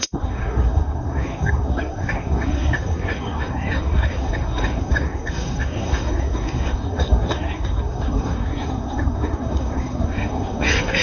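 Mallard ducks quacking: a run of short, quick calls, several a second, louder near the end. A single sharp click comes just under half a second in, over a low wind rumble.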